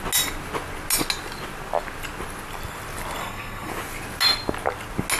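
Metal spoon clinking against a small glass bowl as it scoops the food. There are two sharp clinks near the start and a quick run of four or five near the end.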